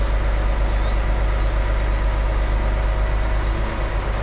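Diesel engine of a lorry-mounted Hiab crane running steadily under load while the crane swings and lowers a locomotive wheelset into place.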